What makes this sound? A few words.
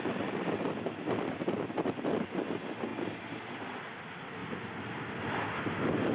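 wind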